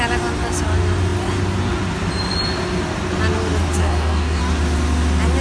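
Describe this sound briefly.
Steady low engine rumble of heavy dockside machinery.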